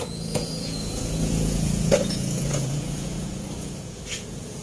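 A pot of clam soup simmering on the stove: a steady low hum with a handful of sharp clicks, the strongest about two seconds in.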